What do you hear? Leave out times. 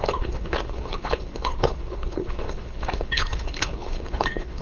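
Close-miked chewing of chewy rice cakes and glass noodles in thick black-bean sauce: irregular wet mouth clicks and smacks.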